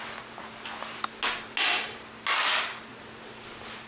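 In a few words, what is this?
baby crawling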